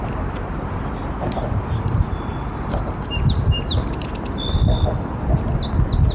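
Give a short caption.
Songbirds singing.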